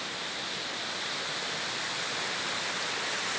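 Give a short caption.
River water rushing over rocks in white-water rapids.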